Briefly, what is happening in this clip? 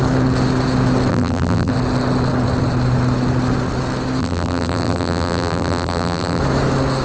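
Multiplex EasyGlider RC plane's electric motor and propeller running steadily in flight, heard from an onboard camera: a steady hum with a high whine over a constant hiss.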